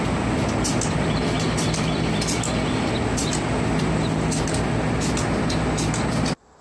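Coquerel's sifaka giving its "shu-fawk" call, the alarm call sifakas give at ground predators, in a field recording with a steady background hiss and many short, sharp high-pitched clicks. The recording cuts off abruptly near the end.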